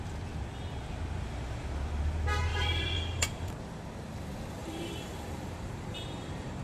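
Road traffic passing with a steady low rumble that swells about two and a half seconds in, when a vehicle horn toots briefly. A sharp click comes just after.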